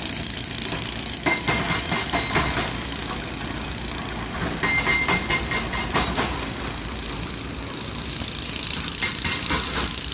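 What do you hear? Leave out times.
Diesel excavator engines running under load.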